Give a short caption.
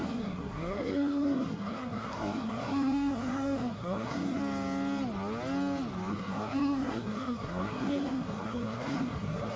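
Snowmobile engines revving.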